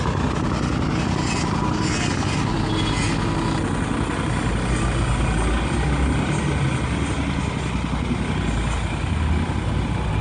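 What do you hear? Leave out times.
Motor vehicle running, a steady low rumble of engine and road noise while moving along a rough dirt road.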